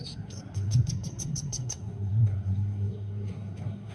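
Velvet-fronted nuthatch calling: a few high notes, then a fast run of about nine sharp, very high chips, roughly eight a second, lasting just over a second.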